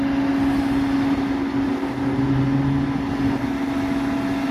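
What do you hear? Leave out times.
A steady engine drone holding one low pitch, over a constant rushing background noise.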